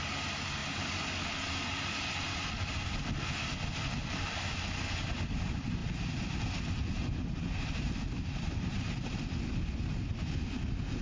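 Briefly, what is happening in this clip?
ARN445 rice combine harvester running steadily as it cuts and harvests rice: a constant engine drone with the noise of the working cutting and threshing machinery.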